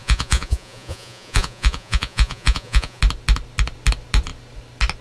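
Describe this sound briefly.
Mechanical keyboard being typed on: stock, factory-lubed Kinetic Labs Moon V2 linear switches in a Momoka Zoo65 with Whale PBT double-shot keycaps, with a marbly bottom-out and no spring or leaf ping.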